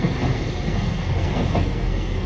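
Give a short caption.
Class 68 diesel-electric locomotive's Caterpillar V16 engine working hard as it pulls away with a loud, steady drone, a high whine rising in pitch over it.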